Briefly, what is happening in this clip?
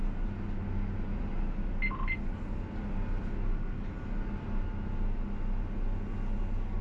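Steady drone of a John Deere 8RX 410 tracked tractor's diesel engine, heard from inside the cab while it pulls a compactor through a field.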